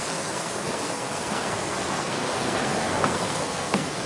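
Steady hiss of outdoor ambience with a few faint taps in the last second.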